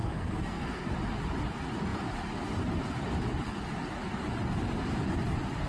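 Wind buffeting the phone's microphone in an uneven low rumble, over the steady wash of surf breaking on the rocks.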